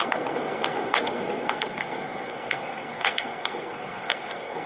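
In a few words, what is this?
plastic parts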